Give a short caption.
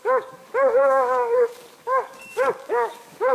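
Beagle/Walker hound baying on a scent trail: a fast run of short barks, about a dozen.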